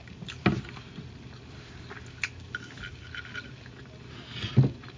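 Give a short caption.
Close-miked eating sounds: a mouthful of loaded fries being chewed with soft wet mouth noises, and scattered clicks and scrapes of a plastic fork in the food and against the plate.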